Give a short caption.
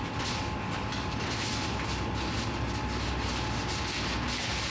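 A continuous low rumbling drone.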